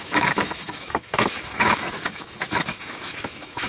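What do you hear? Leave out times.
Hand brush scrubbing grime off an electric motor's rotor in a plastic tub.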